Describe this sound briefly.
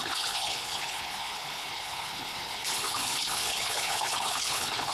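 Bathroom sink tap running steadily, with several louder splashing stretches as a plastic cup is filled and water is poured over a child's head into the basin to rinse shampoo out of his hair.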